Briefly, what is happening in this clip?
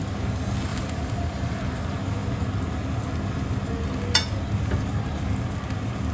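Chanterelles sizzling in a frying pan, a steady frying hiss, with a utensil knocking and clacking against the pan.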